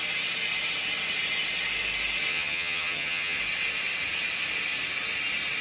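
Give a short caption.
Steady machine hiss and hum from a CNC sliding-headstock automatic lathe, even throughout with no strikes or rhythm.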